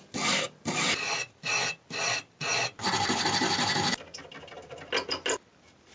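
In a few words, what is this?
wire brush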